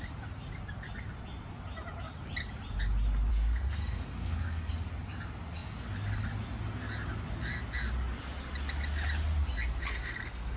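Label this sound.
lorikeet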